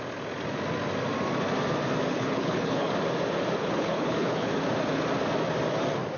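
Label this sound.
truck engine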